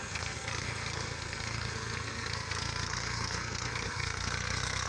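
Tractor engine running steadily under load while towing a stuck tractor out of the mud; its low hum sets in about half a second in.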